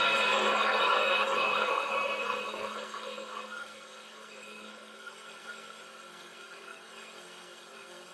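NutriBullet blender grinding granulated sugar into powdered sugar: loud at first, then dropping to a much quieter, steady whir about two and a half to three and a half seconds in.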